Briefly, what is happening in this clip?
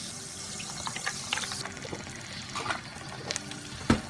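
Noodles sizzling in a hot sandwich maker as they are tossed, with a few louder bursts of stirring and a sharp knock.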